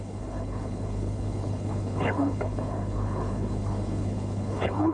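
A steady low rumble with a hum, slowly growing louder, with a few brief faint sounds over it about two and five seconds in.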